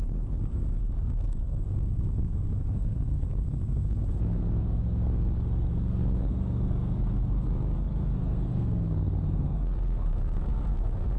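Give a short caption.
In-cabin sound of a 1996 Buick Roadmaster's LT1 V8 car under way: a steady low road and engine rumble.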